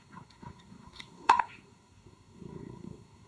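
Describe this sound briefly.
A cat eating soft food chunks from a plastic bowl: irregular small wet smacks and chewing clicks.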